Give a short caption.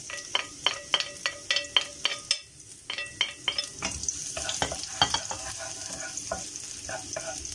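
Chopped onion frying in hot oil in a non-stick wok, stirred with a wooden spatula.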